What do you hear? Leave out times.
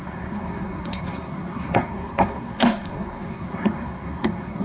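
Small hard plastic clicks and taps as the removable teeth and parts of a clear acrylic dental model are handled, pulled out and pushed back into their sockets.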